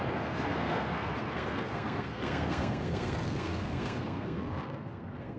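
Loud rushing jet noise from a twin-engine Sukhoi Flanker fighter flying a display pass, easing off over the last second or so.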